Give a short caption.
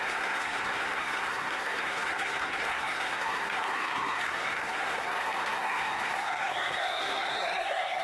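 A large golf gallery applauding steadily and without let-up, with scattered whoops and whistles rising above the clapping.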